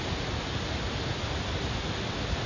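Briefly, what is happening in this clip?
Steady rushing of a waterfall pouring into a rocky pool, with the shallow creek below it running over stones.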